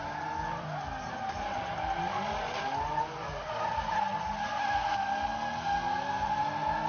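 Two drift cars sliding in tandem, their engines held high in the revs and rising and falling in pitch, over continuous tire squeal from the sliding tyres.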